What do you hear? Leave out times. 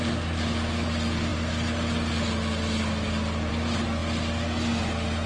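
Lebanon silage processor running in standing corn, chopping stalks and blowing silage through its spout into a wagon.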